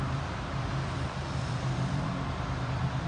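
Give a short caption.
Highway traffic, cars and trucks driving past, over a steady low engine hum.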